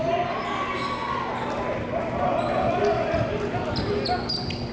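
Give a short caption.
A basketball bouncing on a hardwood gym court during live play, with repeated sharp ball impacts. Players and spectators shout indistinctly, and the sound echoes around the large hall.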